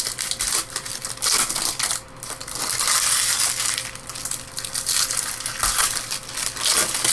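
Foil trading-card pack wrappers crinkling as 2018 Topps Chrome baseball packs are torn open and handled, with a few sharper crackles.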